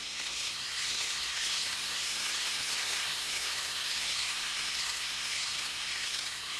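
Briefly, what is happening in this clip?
N-scale model trains running on the layout's track: a steady hissing whir of small wheels and motors, swelling and easing slightly.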